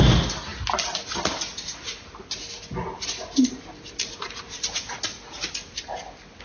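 A Labrador and a Bengal cat play-wrestling on a tile floor: scuffling, with claws clicking and scrabbling on the tiles throughout, a heavy thump just after the start, and a short low grunt about halfway through.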